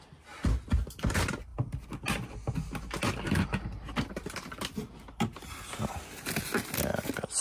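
A plastic storage tote being handled: a run of sharp, irregular clicks and knocks as its clear hinged plastic lid is moved and lifted open.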